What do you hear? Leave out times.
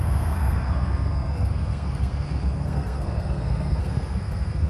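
Steady low outdoor rumble of vehicles on the nearby road.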